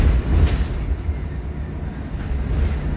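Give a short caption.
Cabin sound of a Volvo B7RLE single-deck bus on the move: its rear-mounted six-cylinder diesel engine and road noise.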